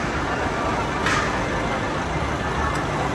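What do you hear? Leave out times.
Street traffic: a steady rumble of passing motor vehicles.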